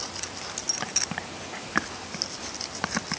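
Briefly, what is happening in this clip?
A Shiba Inu–Schipperke mix puppy chewing a tennis ball close up: teeth on the felt-covered rubber give irregular clicks and crunches.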